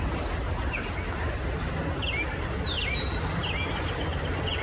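Small birds chirping: a scattering of short, high chirps, some dropping in pitch, over a steady low rumble.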